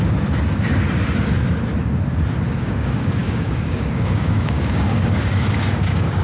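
Freight train cars rolling along the track, a steady low rumble with a few brief sharp clicks.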